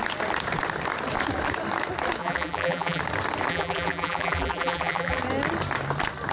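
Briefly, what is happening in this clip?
Crowd applauding, many hands clapping.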